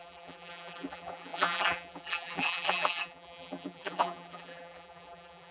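Metal cookware clattering: a few bursts of clinks and clanks, the loudest between about two and three seconds in.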